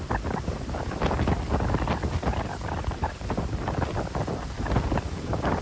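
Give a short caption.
Strong wind buffeting the microphone aboard a moving lake passenger boat. It comes as an uneven, gusty rumble heaviest at the low end, with no steady engine tone standing out.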